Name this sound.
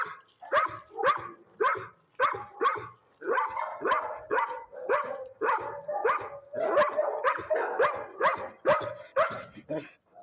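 dog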